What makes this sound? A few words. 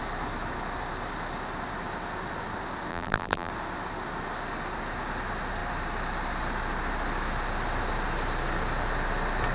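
truck engine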